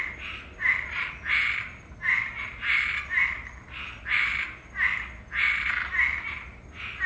Soundscapes > Nature
Sounds like to animals possibly frogs talking to each other he recording came from a family members house in Florida at 3 am in the morning, it was recorded with an iPhone.